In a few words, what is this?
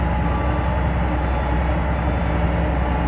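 motor grader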